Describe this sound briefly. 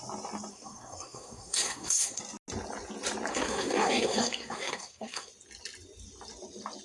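Metal spoon clinking and scraping against a thin aluminium pot while stirring and scooping boiling pasta.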